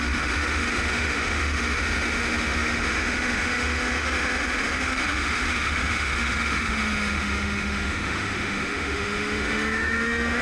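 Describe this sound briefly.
Motorcycle engine heard from onboard while riding. Its pitch rises and falls several times with the throttle through the bends, over a steady rush of wind on the microphone.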